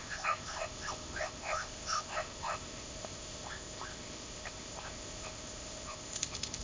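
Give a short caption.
Hunting dogs baying at a distance.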